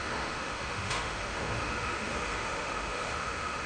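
Metal lathe running while turning a steel disk held in its chuck: a steady machine whine, with one short click about a second in.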